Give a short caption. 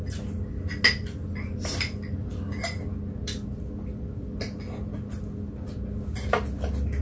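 Metal spoons and chopsticks clicking and clinking against bowls and plates during a meal, in scattered sharp ticks, over a low steady hum.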